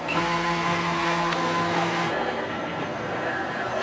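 Amusement ride's warning horn sounding one steady tone with a hiss for about two seconds, starting just after the beginning.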